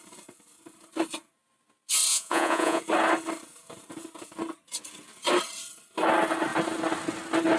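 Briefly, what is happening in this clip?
Hollowing tool cutting inside a spinning holm oak hollow form on a wood lathe.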